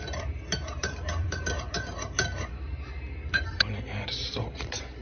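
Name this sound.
spoon stirring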